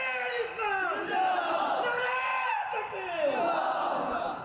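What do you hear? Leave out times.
A man wailing and weeping loudly into a public-address microphone, in about five long drawn-out cries that rise and fall, with a crowd's voices underneath.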